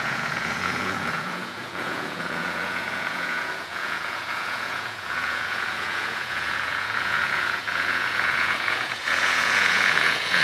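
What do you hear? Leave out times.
Bachmann HO scale model diesel freight train running on its track: the hum of the locomotive's small electric motor and the clicking rattle of wheels over the rails.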